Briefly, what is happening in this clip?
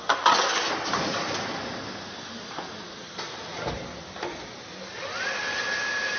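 FROMM automatic steel-strapping head with its paper-placement unit working.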